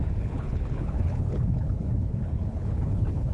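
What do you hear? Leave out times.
Wind buffeting the microphone, a steady low rumble, over choppy lake water around a drifting boat.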